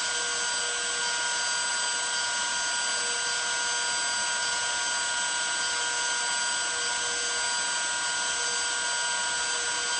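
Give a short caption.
DeWalt router on a Lowrider2 CNC spinning a 1/8-inch two-flute upcut bit as it mills quarter-inch aluminum plate: a steady high whine over the steady rush of a shop vacuum pulling away the chips.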